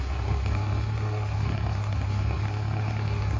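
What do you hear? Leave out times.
ACE DI 6565 tractor's diesel engine running steadily with a deep, low drone while it hauls a trailer heavily loaded with sugarcane.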